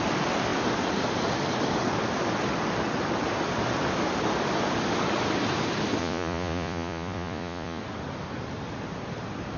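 Steady rush of a fast-flowing mountain creek, an even hiss of water that eases somewhat about six and a half seconds in.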